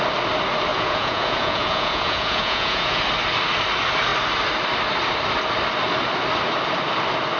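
Heavy downpour: rain falling hard and steadily on a flooded road, an even, unbroken hiss.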